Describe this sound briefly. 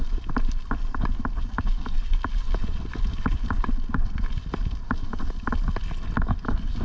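Ride noise on a bicycle: wind rumbling on the microphone, with frequent irregular clicks and rattles.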